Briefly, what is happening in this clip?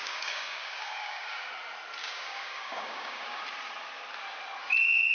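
Ice hockey play echoing in an indoor rink: scattered knocks and thuds from sticks, puck and boards over distant voices.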